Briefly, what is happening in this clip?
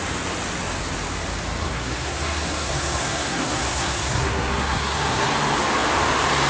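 Road traffic passing on a wet street: a steady rush of cars and trucks.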